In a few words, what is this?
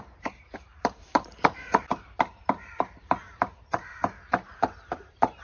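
food chopping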